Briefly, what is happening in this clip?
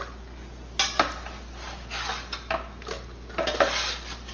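A metal spatula scrapes freeze-dried egg off a metal tray and knocks the pieces into a blender jar in separate strokes.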